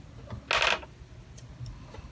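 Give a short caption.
Two brief handling noises of scrapbooking supplies, a paper bow being picked up and liquid glue applied.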